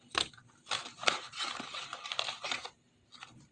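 Small toy packaging torn open and crinkled by hand: a sharp rip about half a second in, then a couple of seconds of crinkling rustles.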